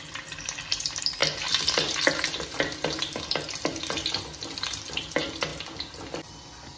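Raisins sizzling as they fry in hot ghee and oil in a nonstick pot, with a spatula scraping and clicking against the pan as they are stirred. The stirring stops about two-thirds of the way through, leaving a fainter, steady sizzle.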